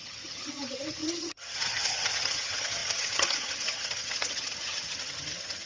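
Goat-leg meat pieces sizzling as they fry in an aluminium kadai, a steady hiss with scattered sharp clicks and crackles. After a brief dropout about a second in, the sizzle is louder.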